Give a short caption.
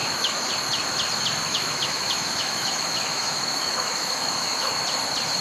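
Countryside ambience dominated by a steady high insect drone.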